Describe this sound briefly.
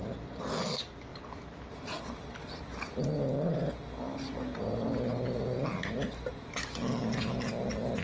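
Kittens eating wet cat food from stainless steel bowls.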